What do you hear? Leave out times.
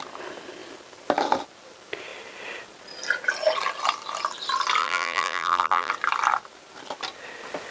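Fluid poured from a plastic jug through a funnel into the ports of a motorcycle cylinder head, trickling and gurgling as the ports fill for a valve-sealing leak test.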